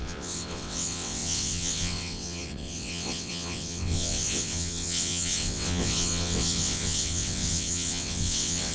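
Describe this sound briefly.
Akuma RCX 3000 spinning reel being cranked to retrieve line, its gears whirring steadily.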